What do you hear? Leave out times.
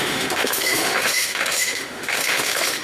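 Refrigerator door ice dispenser dropping ice cubes into a glass mug.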